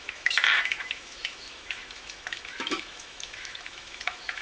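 Green chillies frying in hot coconut oil in a pan: a steady sizzle dotted with scattered pops and crackles, with a louder burst of spitting about half a second in.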